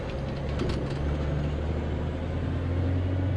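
A van's engine running steadily with road noise, heard from inside the cab while driving, with a low hum and a few faint clicks about half a second in.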